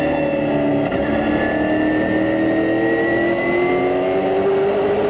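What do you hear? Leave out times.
Oval-track race car engine heard from inside the cockpit, running hard lap after lap.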